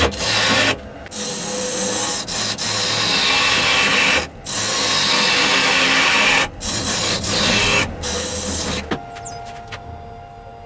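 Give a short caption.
A turning tool cutting a spinning blank of Unha de Boi wood and resin on a wood lathe: a steady scraping hiss, broken by many brief gaps as the tool comes off the work, with the lathe's steady hum underneath.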